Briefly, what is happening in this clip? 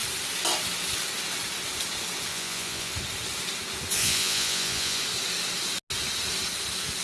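Chicken pieces sizzling in hot masala in a stainless steel kadai, with a steel ladle stirring, scraping and knocking against the pan a few times.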